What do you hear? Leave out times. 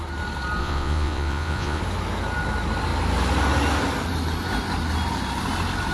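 Heavy diesel engines of a wheel loader and dump trucks running under load, with a backup alarm beeping repeatedly over them.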